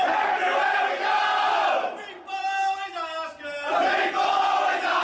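A group of men chanting a call-and-response club chant: a held line from a few voices, then the whole group shouting back, twice over.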